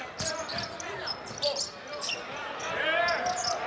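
Basketball game court sound: a ball bouncing on the hardwood floor, with short high squeaks scattered through it.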